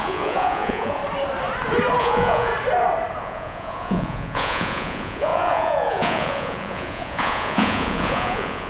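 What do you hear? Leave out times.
Ice hockey game in an indoor rink: repeated thuds and slams of the puck and players against the boards, amid shouting voices that carry through the large hall.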